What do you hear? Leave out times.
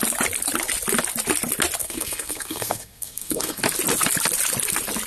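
Water pouring from a row of upturned plastic bottles into a small shallow pond and splashing on the surface.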